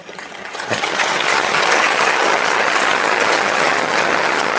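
A large congregation applauding: the clapping builds over the first second or so, then holds steady and dense.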